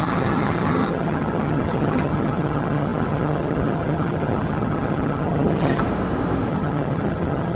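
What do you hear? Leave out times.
Car interior noise while driving: a steady low engine hum under road and tyre noise.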